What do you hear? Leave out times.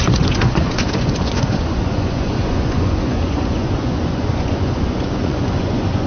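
Steady low rumble of wind on the microphone out on open water.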